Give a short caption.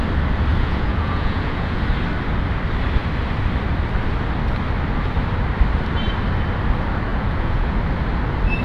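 Steady road traffic noise of an outdoor city street.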